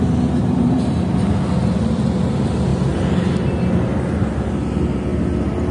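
SANY SY215C hydraulic excavator's diesel engine running steadily, heard close up at the open cab.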